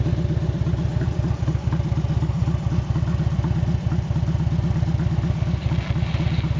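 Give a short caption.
2008 Harley-Davidson Ultra Classic's 96-cubic-inch V-twin being started.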